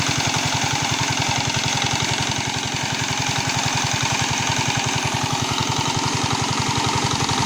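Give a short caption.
Single-cylinder diesel 'shallow machine' engine running steadily with an even beat, driving a pump that flings a spray of water onto a fish pond to aerate it, with the steady splash of the falling water.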